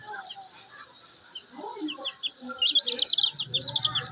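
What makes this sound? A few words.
chick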